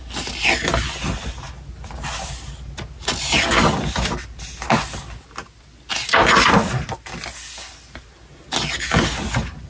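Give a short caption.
Pages of a glossy album photobook being turned by hand.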